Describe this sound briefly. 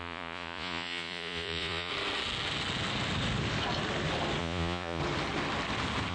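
Construction site ambience: a steady rumbling noise of machinery and traffic.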